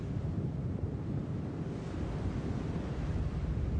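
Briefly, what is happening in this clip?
Wind buffeting the microphone over the rushing wash of a cargo ship's bow wave as it runs at sea, with a steady low rumble underneath and gusts that come and go.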